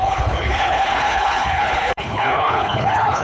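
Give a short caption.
Live game sound in a high school gymnasium: a basketball bouncing on the hardwood court, with crowd and players' voices echoing in the large hall.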